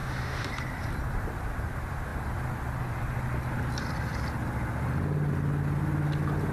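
A distant engine running with a steady low hum, growing louder about five seconds in, with a few faint ticks.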